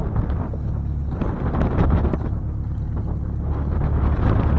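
Steady low rumble of a charter fishing boat's engine, with wind buffeting the microphone.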